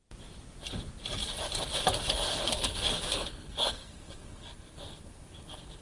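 A hedgehog scuffling and scraping about on the floor of a feeding station, a dense rustling for a couple of seconds that ends in a sharp click, then only faint scattered ticks.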